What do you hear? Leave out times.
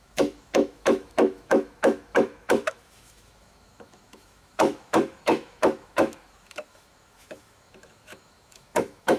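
A knife blade chopping into a green bamboo pole to cut a rectangular hole.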